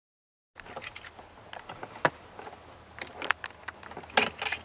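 Metal parts of a weather station being handled and fitted together by hand: a run of sharp clicks, clinks and knocks that starts about a second in, after silence.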